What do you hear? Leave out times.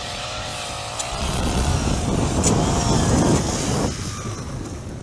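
Power ice auger's small motor running as it drills through lake ice.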